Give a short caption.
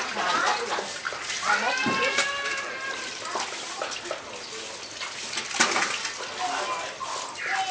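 Tap water running and splashing onto leafy greens being rinsed in a plastic basin, with the clatter of handling leaves and bowls.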